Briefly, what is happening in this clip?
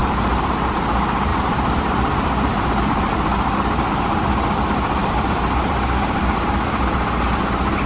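Steady outdoor background noise: a low rumble with a hiss over it, even throughout, with no distinct events.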